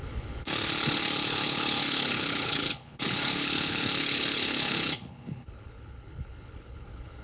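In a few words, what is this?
shop press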